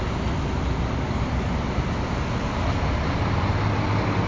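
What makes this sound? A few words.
bus engine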